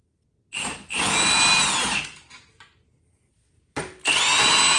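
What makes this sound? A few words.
cordless drill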